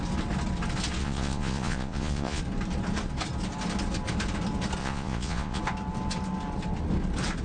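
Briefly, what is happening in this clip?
Rally car engine heard from inside the cabin, pulling hard on a gravel stage. The revs climb through the gears.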